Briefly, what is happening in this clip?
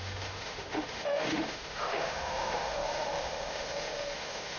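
Steady hiss with scattered sharp clicks and knocks from hand work on an electrical meter and breaker board.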